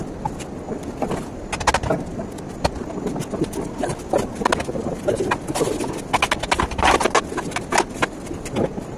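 Sharp hollow knocks and taps of tools and poles striking bamboo, coming irregularly, with a quick run of knocks about six and a half seconds in.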